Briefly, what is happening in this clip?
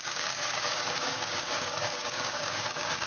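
Hot oil sizzling and crackling hard in a kadhai with frying onions, just after wet ginger-garlic paste has gone into it. The water in the paste sets the oil foaming and steaming, a dense, steady spitting sizzle.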